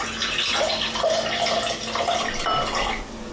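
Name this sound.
pouring liquid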